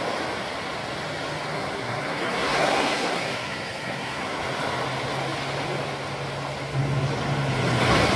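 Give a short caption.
Small surf breaking on a sandy beach.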